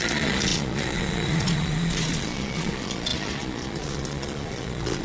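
A utility knife blade picking and scraping at a taped paper-wrapped package, small scattered clicks and crinkles of the wrapping, over a steady low hum.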